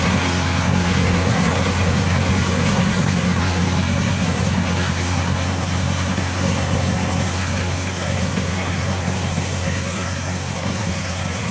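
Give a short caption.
Vintage high-wing monoplane's radial engine running at idle and low taxi power.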